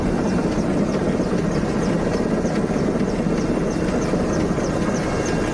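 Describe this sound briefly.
Firefighting helicopter's engine and rotor noise heard from inside the cockpit, loud and steady.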